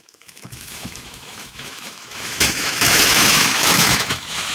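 Tissue paper and plastic packaging crinkling and rustling as a wrapped pack of yarn is pulled out. It is faint at first and turns loud and dense from about two and a half seconds in.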